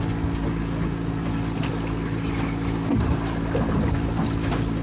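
Fishing boat's engine running steadily at constant speed, with a brief knock about three seconds in.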